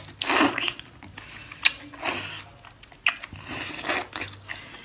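A person biting into and chewing a whole sauced octopus: a series of short, irregular, wet mouth noises.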